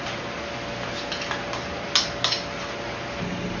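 A few faint, short clicks and taps of a metal spoon and a small stainless steel bowl as ground beef is packed into it for a burger patty, over a faint steady hum.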